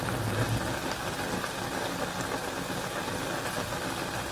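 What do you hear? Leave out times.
Steady, faint rain falling, an even patter with no distinct drops standing out.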